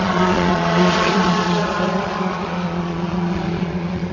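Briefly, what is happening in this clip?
Several dirt-track stock cars running laps on the oval, their engines rising and falling in pitch as they go around and pass, over a steady low drone.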